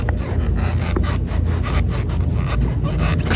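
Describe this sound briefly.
Skateboard being kicked and popped for a kickflip on grass.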